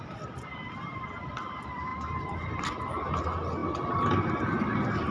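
A siren-like tone held steadily over street noise, with a fainter tone above it, wavering only slightly in pitch and growing louder in the second half.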